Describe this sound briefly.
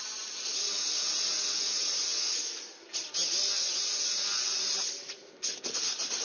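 Corded electric drill with a spade bit boring into dry white mahogany.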